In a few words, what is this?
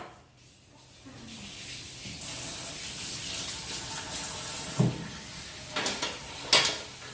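cleaver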